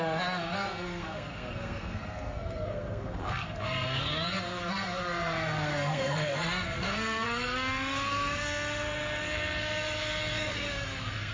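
MCD XR5 1/5-scale RC car's small two-stroke petrol engine running as the car is driven around, revving up and down with the throttle. Quick throttle blips come around the middle, then it climbs to a held high rev for a few seconds before dropping off near the end.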